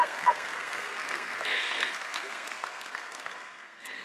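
Studio audience applauding, the clapping gradually fading away over the last second or two.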